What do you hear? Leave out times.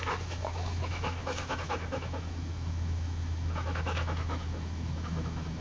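A harlequin Great Dane panting.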